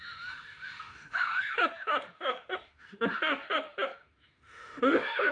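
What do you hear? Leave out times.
Men laughing.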